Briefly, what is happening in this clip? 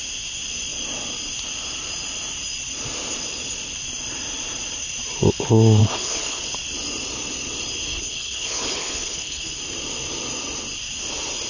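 Steady night chorus of tropical insects, several high-pitched drones layered over each other.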